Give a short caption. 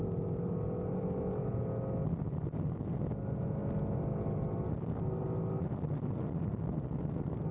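Motorcycle riding at speed: a steady engine note under loud wind rush, the engine note dropping out briefly several times.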